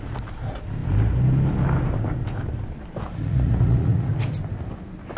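Toyota Tacoma pickup's engine rising in two surges as it climbs a steep rocky slope at crawling speed, with scattered crunches and knocks from tyres on rock. Near the end, a steady tone of several pitches starts suddenly.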